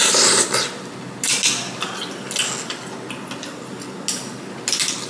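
A short slurp as mussel meat is sucked off the shell, then scattered sharp clicks of mussel shells and a spoon against a glass bowl.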